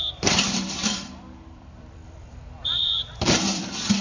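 Two short, shrill blasts on a coach's whistle, about three seconds apart. Each is followed a moment later by the crash of linemen in shoulder pads driving into a padded blocking sled.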